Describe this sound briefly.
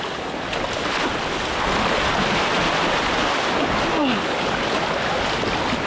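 Sea water surging and washing over a rock shelf in a steady rush of surf, with wind buffeting the microphone.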